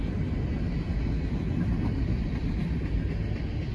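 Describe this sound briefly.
Freight train cars rolling steadily past, steel wheels running on the rails.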